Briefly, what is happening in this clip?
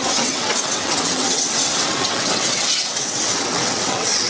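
Steel-fabrication production-line machinery running steadily, with steel channel lengths clattering on the line in a continuous metallic rattle and a few louder clanks.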